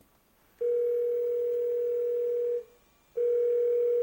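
Telephone ringback tone on the line: two long steady beeps of about two seconds each, separated by a short gap, as a call rings through to a hotline.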